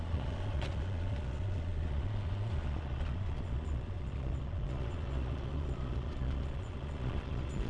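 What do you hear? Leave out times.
Steady drone of a sailboat's engine under way, heard through strong gusty wind on the microphone.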